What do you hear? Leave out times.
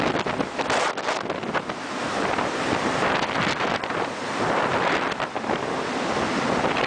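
Storm wind buffeting the microphone over the rush of heavy, breaking seas, a dense noise that swells and gusts throughout.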